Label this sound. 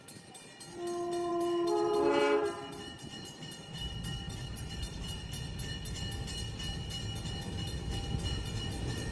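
train horn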